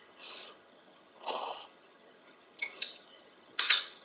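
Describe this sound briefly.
Close-miked eating sounds from a bowl of spicy tofu soup: a few short soft slurps from a wooden spoon.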